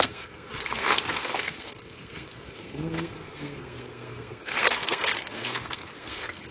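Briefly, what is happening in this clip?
Thin plastic takeout bag rustling and crinkling in several bursts as hands rummage in it, ending with the crackle of a cellophane cracker packet being pulled out.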